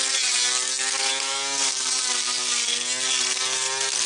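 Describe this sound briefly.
Portable battery-powered electric grass cutter running, its motor whining with its pitch dipping and recovering over and over as it cuts grass.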